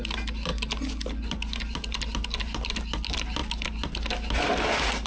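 Hand-pumped hydraulic press being worked against a steel reinforcing bar: rapid, irregular clicking of the pump handles and mechanism, several clicks a second, with a brief rustle about four seconds in.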